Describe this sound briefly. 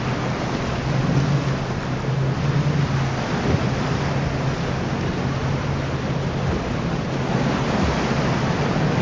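Boat engines droning over the rush of surf and wind on the microphone.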